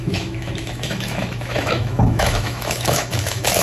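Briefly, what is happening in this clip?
Silver metallic bubble mailer crinkling and rustling as it is handled and opened, with scattered small taps and clicks.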